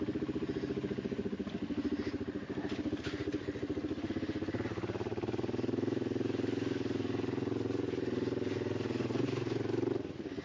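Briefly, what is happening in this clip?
Yamaha TW200's single-cylinder four-stroke engine running at low revs on a rocky trail, the throttle opening and closing and easing off briefly a few times.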